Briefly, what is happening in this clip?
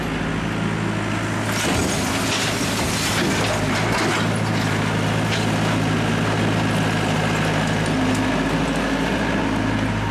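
Doosan DX55W wheeled mini excavator's diesel engine running steadily under hydraulic load, with several clattering crashes of broken brick and concrete as the bucket digs through demolition rubble.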